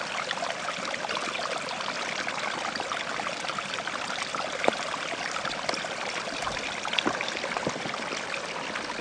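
Small stream running steadily, with a faint click or two.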